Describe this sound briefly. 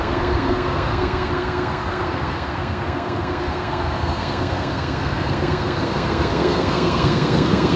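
Boeing 787-8's jet engines running at low taxi power: a steady rushing hum.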